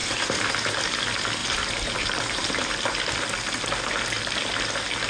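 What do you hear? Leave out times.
Wet crackling and squelching of sea-snail meat coated in spicy sauce being pulled from its shell and handled close to the microphone.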